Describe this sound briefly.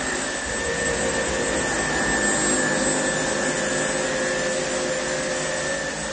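BISSELL HydroWave upright carpet washer's motor running steadily with a high whine.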